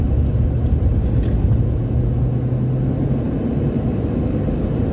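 Steady low drone of a Ford Territory's engine and road rumble heard inside the cabin; the engine note shifts slightly about three and a half seconds in.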